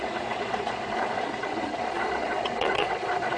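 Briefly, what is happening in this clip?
The small motor mechanism inside a vintage Hamm's Beer motion sign running with a steady whir as it turns the scene panels.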